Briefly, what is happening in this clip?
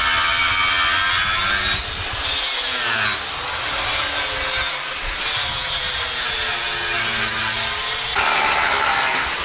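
Electric grinder working a metal part. The motor's pitch sags and recovers as the tool is pressed in and eased off, with a few short breaks.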